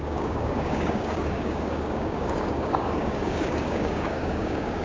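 Fast river water rushing over rocks and boulders in a steady rush, with one faint tick about three seconds in.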